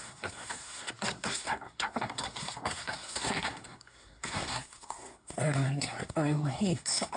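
A sheet of paper crinkling and scraping as loose gold embossing powder is tipped off it back into its pot, with small clicks and taps from the pot. A low murmuring voice comes in near the end.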